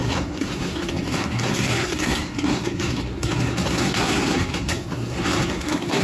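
Wrapping paper and gift tissue rustling and crinkling as presents are unwrapped by hand, in irregular scrapes with the loudest crinkle about four seconds in.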